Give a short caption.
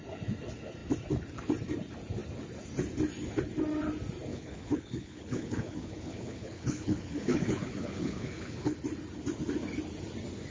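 A KRL Commuter Line 205-series electric multiple unit passing close by, with a steady rumble and its wheels clacking repeatedly over the rail joints.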